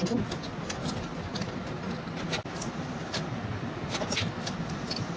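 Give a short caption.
Metal parts of a CAV diesel fuel injection pump clinking and tapping as it is taken apart by hand.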